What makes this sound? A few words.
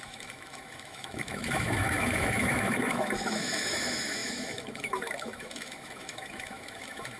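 regulator bubbles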